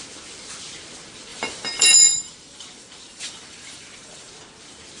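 A steel spanner clinks against metal or the floor about two seconds in and rings briefly, with a lighter metallic clink near the end.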